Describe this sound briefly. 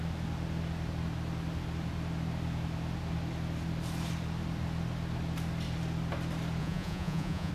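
Steady low mechanical hum of shop machinery.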